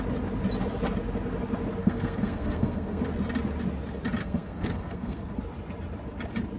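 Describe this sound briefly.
Steady engine and road noise of a car heard from inside the cabin while driving.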